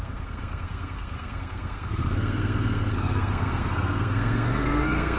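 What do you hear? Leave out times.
Royal Enfield Continental GT 650 parallel-twin engine idling.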